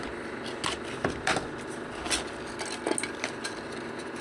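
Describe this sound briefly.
Hands opening a cardboard trading-card box and handling its contents, heard as faint, scattered clicks, snaps and scrapes of cardboard and wrappers, about ten small handling sounds across the stretch.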